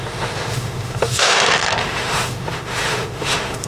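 Dried peas and dry pea chaff rustling in a round wooden hand sieve as they are sieved, with one louder half-second rush about one and a half seconds in and a few softer rustles after it.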